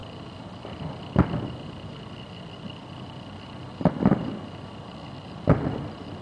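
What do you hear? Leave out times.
Distant fireworks shells bursting, heard from about three miles away.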